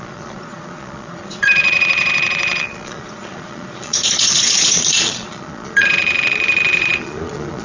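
FaceTime call ringing out through an iPhone's speaker while it waits for an answer: two trilling rings about a second long, some four seconds apart. A short hissy burst comes between them.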